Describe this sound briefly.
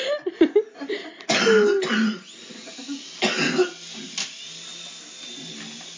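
Laughter and short cough-like bursts of voice.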